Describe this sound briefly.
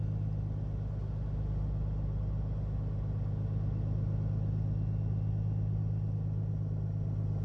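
Peterbilt semi's diesel engine running at low, steady revs as the truck creeps forward, heard from inside the cab.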